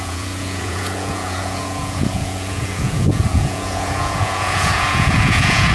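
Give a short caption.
Distant Case IH 285 hp tractor engine running steadily under load while pulling a disc harrow.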